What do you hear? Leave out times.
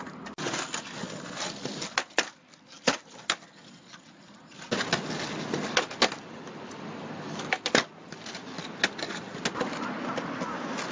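Skateboard wheels rolling over concrete and asphalt, with many sharp clacks of the board hitting the ground. The rolling noise changes abruptly a few times.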